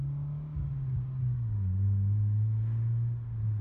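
Honda Civic engine heard from inside the cabin while driving: its note climbs a little, falls about two seconds in, then runs steadily.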